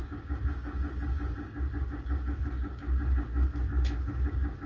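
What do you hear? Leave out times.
Steady low hum with a few small clicks and taps of hand tools on a soldering job: tweezers, pliers and a soldering iron working a cable connector.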